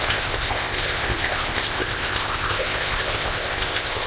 中路坑溪, 埔里鎮桃米里, Taiwan - Stream
Stream sound, birds sound
Puli Township, Nantou County, Taiwan, 16 September, ~11:00